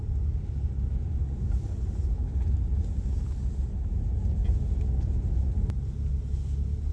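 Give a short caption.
A car driving along a road, heard from inside the cabin as a steady low rumble of engine and tyres.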